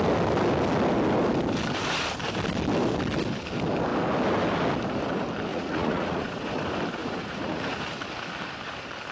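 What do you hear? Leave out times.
Wind buffeting the microphone and skis hissing and scraping over packed snow during a fast downhill run.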